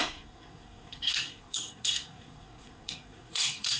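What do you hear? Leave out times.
Metal garlic press clicking and knocking as a garlic clove is squeezed through it: a run of short sharp clicks.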